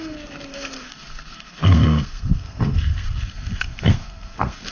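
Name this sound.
rooster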